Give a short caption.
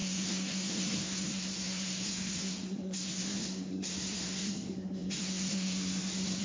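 Paint spray gun hissing in long bursts, cut off briefly a number of times as the trigger is released, over a steady low hum.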